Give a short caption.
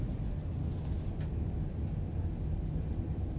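Single-deck bus on the move, heard from inside the passenger saloon: a steady low engine and road rumble with a faint steady whine.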